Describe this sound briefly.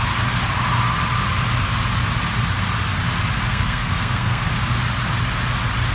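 Steady low hum with an even hiss over it, the running noise of an HO-scale model railroad layout in operation.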